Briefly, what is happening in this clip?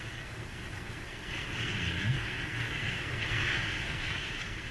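Wind buffeting an action camera's microphone.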